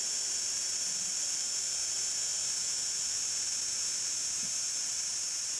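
A steady, unbroken high-pitched buzzing hiss at an even level, with no pauses.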